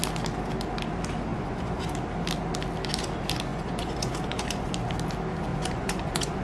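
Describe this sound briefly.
Small clear plastic bag crinkling and crackling in the fingers in a scatter of sharp little clicks, over a steady low background hum.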